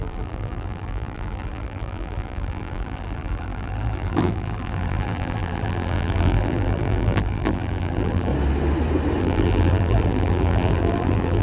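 Engines of a modified jeep and a tractor straining against each other in a chained tug-of-war. The engine note builds from about four and a half seconds in and stays hard under load while the jeep's tyres spin in the dirt, with two sharp knocks along the way.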